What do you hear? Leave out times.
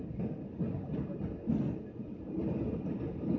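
Electric commuter train (KRL) running along the line, heard from inside the carriage: a steady rumble of wheels on rail with scattered clicks over rail joints.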